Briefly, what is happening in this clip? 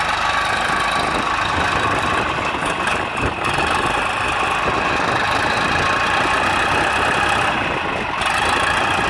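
1973 John Deere 301 tractor's engine running steadily as the tractor is driven around.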